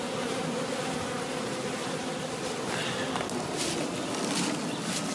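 Honey bees buzzing around a hive, a steady drone of many wings, with a single sharp click about three seconds in.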